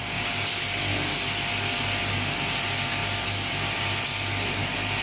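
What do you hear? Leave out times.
Automatic coil nail welding machine running steadily, welding nails onto wire and winding them into coils: a continuous mechanical noise over a steady low hum.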